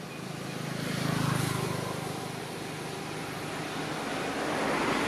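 Motor vehicle going past, its engine and tyre noise swelling to a peak about one and a half seconds in, easing, then building again near the end.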